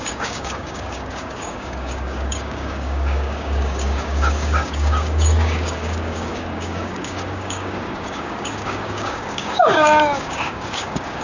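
German Shepherd dog giving one short, loud yelp that falls in pitch, about nine and a half seconds in. Before it there is a low rumble and scattered small clicks.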